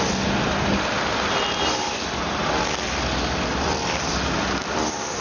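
Busy street traffic: cars, buses and trucks passing, a steady rush of engine and tyre noise that swells and eases every second or so.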